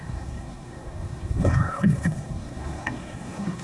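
Hushed outdoor crowd during a silent prayer: faint background ambience with a click at the start and a brief, faint voice-like call about two seconds in.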